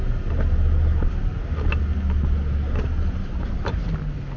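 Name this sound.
footsteps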